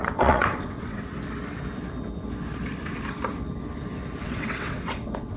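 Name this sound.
kitchenware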